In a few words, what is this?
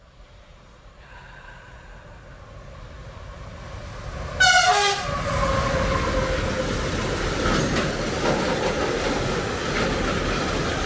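freight train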